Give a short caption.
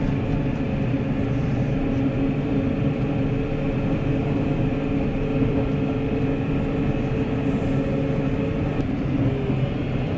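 New Holland tractor's diesel engine running steadily while driving with a front snow plough.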